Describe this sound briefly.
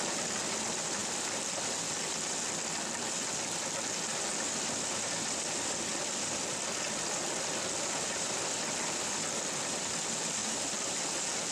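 Heavy rain falling steadily, a dense, even hiss of rain.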